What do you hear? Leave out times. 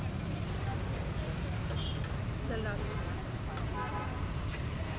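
Outdoor street ambience: a steady low rumble of road traffic, with a few sharp clicks and faint voices in the background.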